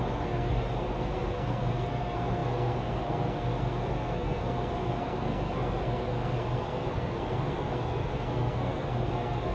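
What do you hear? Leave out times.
A steady machine hum and rushing noise, like a running motor or fan, with a faint high whine that comes and goes.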